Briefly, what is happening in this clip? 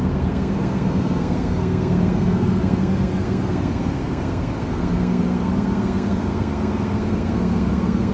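Tangara electric train departing and running, heard from inside the passenger car: the traction motors hum, and the hum steps in pitch as the train gets under way, over the steady rumble of the wheels on the rails.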